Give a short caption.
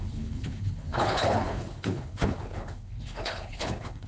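Thin brass sheet being cut into a plate and handled: a run of sharp clicks and crinkly metallic rustles.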